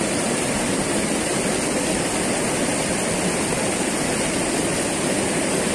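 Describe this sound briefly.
Steady rush of a shallow river flowing over rocks, an even hiss with no speech.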